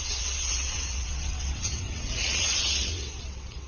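Dry straw and stalks rustling as they are handled and pulled aside, loudest about two and a half seconds in, over a steady low rumble.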